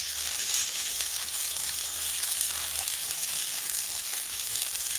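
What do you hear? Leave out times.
Splash pad ground jets spraying water that patters down onto the wet paving in a steady hiss.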